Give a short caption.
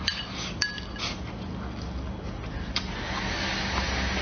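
Chopsticks clicking and scraping against a ceramic bowl while food is shoveled from it, a few of the taps ringing briefly.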